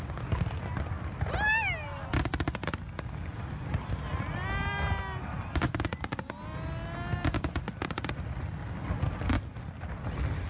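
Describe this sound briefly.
Fireworks display: aerial shells bursting in clusters of sharp bangs and crackles, several times, over a continuous low rumble.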